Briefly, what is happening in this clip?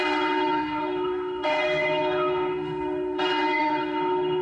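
A single large bronze church bell.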